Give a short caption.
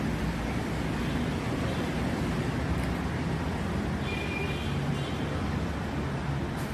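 Steady road traffic noise.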